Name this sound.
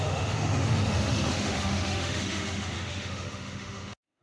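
passenger train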